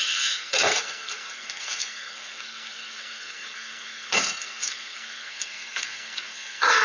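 A few sharp clinks of chopsticks and cookware against a stainless steel tray and counter, spaced apart in a quiet room, then a short breathy hiss near the end.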